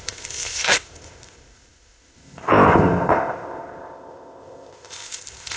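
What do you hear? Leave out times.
A few sharp clicks.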